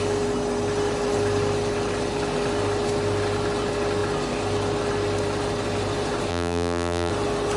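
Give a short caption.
Five-layer stretch film cast line running: a steady mechanical rushing hum with a constant mid-pitched whine.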